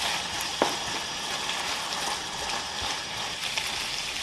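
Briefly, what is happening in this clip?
Food sizzling steadily in a hot frying pan, with a few sharp clicks scattered through it.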